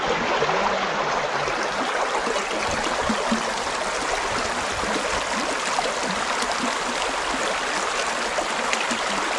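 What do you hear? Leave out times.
Shallow rocky river flowing: a steady rush of water.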